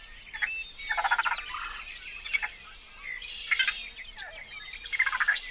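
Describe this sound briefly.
Two raccoons giving short, irregular calls.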